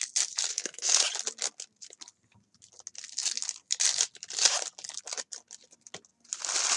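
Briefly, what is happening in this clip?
Foil wrappers of Bowman Chrome baseball card packs being torn open and crinkled by hand.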